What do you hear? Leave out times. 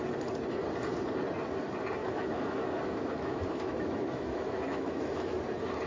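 Ridable miniature railway train rolling along its track: a steady running noise of wheels on rail, with occasional faint clicks.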